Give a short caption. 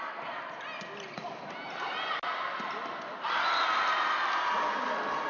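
Volleyball rally on a gym's hardwood court: sharp ball contacts, shoes squeaking and players calling out.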